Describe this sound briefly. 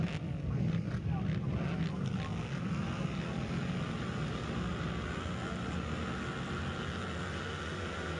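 A pack of twin-cylinder flat-track race motorcycles idling and being revved on the starting line, with sharp blips of the throttle. In the later part the engines rise and fall in pitch under hard acceleration as the pack gets away.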